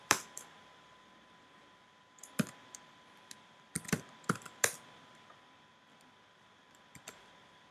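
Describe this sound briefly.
Typing on a computer keyboard: keystrokes in several short bursts with pauses between.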